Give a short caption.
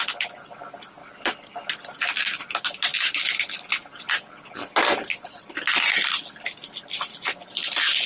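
Clear plastic mould strip being peeled and torn away from the side of a cured epoxy resin casting: several crinkling, tearing pulls, with a few sharp clicks between them.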